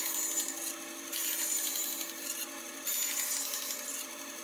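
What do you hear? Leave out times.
Bandsaw running and cutting a series of short relief cuts into a timber board: a steady motor and blade hum with a rasping cutting noise that comes and goes as each cut is started and backed out.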